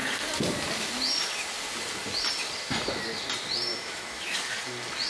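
A bird calling repeatedly: a short whistled note that rises and then holds high, every second or so. Two dull knocks stand out, the louder about half a second in and another about two and a half seconds in.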